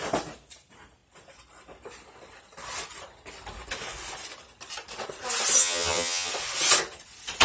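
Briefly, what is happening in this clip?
Cardboard toy box and its packaging being handled and opened: scattered rustling, scraping and knocks.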